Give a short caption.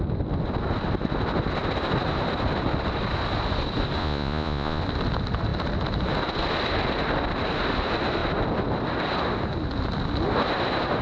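Wind rushing over the microphone of a camera worn by a parachutist descending under an open canopy: a steady loud blast that swells and gusts, with a thin constant high tone above it.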